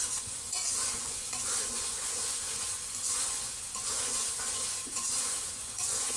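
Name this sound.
frying food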